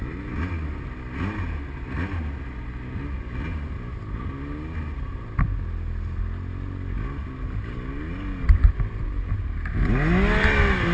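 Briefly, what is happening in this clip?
Yamaha Nytro X-Ride snowmobile's four-stroke three-cylinder engine revving up and down while riding in deep powder snow.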